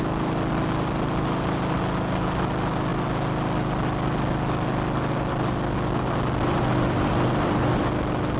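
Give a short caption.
Motorcycle engine running steadily at highway cruising speed, under loud wind and road rush.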